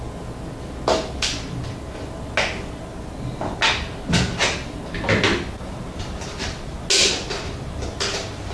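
Thin plastic water bottle crackling and clicking as it is cut into with a utility knife and handled: a string of irregular sharp cracks, the loudest about seven seconds in.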